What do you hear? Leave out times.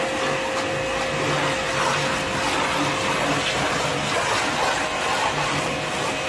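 Hiroma pressure washer running steadily, its motor and pump humming under the hiss of the high-pressure water jet spraying on a car's paintwork.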